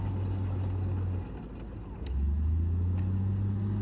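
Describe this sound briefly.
Heavy diesel engines running and revving: first a FUSO dump truck's engine as it tips its bed.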